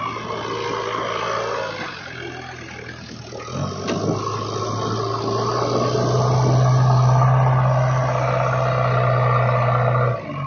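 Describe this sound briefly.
JCB 3DX backhoe loader's diesel engine running steadily under load as the machine drives and scoops soil with its front bucket, with scraping and clatter of earth.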